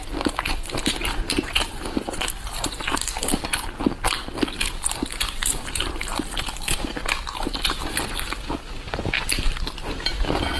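Shells of boiled tiger prawns being cracked and peeled off by hand, a close, irregular crackling and crinkling, mixed with chewing.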